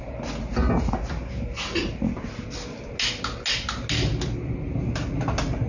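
A few separate sharp clicks and knocks as a saucepan of water is handled and set down on the grate of a gas hob, with the burner being lit.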